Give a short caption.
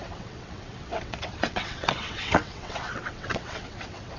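Glossy pages of a photobook being turned and handled, making soft paper rustles and scattered light page-flap clicks at an irregular pace.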